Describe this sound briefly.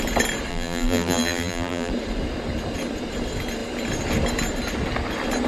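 Trek Roscoe 8 hardtail mountain bike ridden over a rough dirt trail: rolling tyre noise with irregular knocks and rattles from the bike.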